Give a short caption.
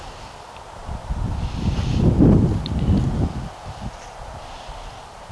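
Rustling of clothing and handling bumps close to the microphone as the angler shifts and reaches out.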